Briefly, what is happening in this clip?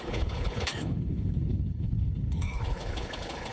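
Tractor engine idling steadily behind the three-point hitch.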